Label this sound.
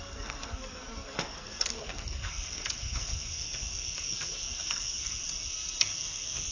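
insects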